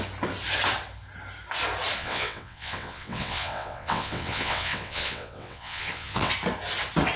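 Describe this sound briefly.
Two boxers sparring in gloves: irregular bursts of sharp, hissing breaths with the punches, glove impacts and shoe scuffs on a concrete floor.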